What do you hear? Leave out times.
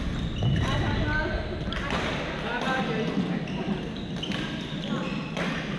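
Badminton rackets hitting shuttlecocks and players' footfalls on a gym floor, many sharp knocks across several courts at once, over a steady background of players' voices in a large hall.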